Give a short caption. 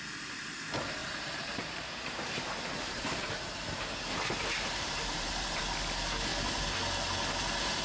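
Steam hissing from the jets of a scratch-built horizontal Hero engine (aeolipile), growing steadily louder as the copper rotor drum begins to spin.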